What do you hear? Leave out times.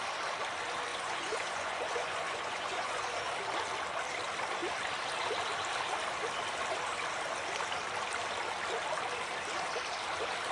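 Lake water splashing and lapping in small choppy waves, a steady rushing wash with small scattered splashes.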